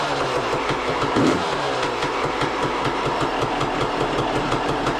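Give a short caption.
Suzuki RM two-stroke single-cylinder engine running with the expansion pipe on but no silencer fitted.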